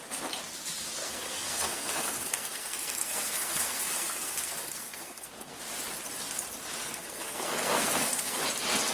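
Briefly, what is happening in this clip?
Polystyrene packing peanuts rustling and clattering as hands dig through them in a cardboard box, with cardboard flaps scraping. The box is tipped and the peanuts spill out onto the table.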